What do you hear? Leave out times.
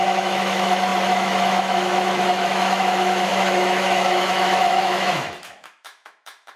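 Immersion hand blender running steadily in a tall beaker of soy milk and oil, emulsifying it into thick vegan mayonnaise.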